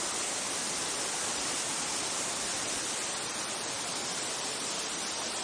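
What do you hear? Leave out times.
Steady rush of a small waterfall and a mountain stream splashing over rocks.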